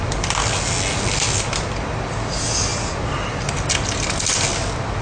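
Crinkling and clicking of a disposable plastic takeout food container and its lid being handled and opened, in several short bursts, over a steady low hum.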